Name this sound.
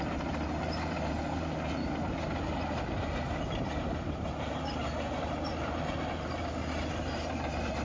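diesel engine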